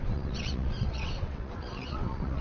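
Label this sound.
bird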